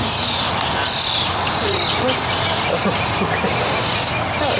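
Outdoor field ambience: a high-pitched chirping call repeats about once a second, each with a sharp higher flick, over a steady background hiss.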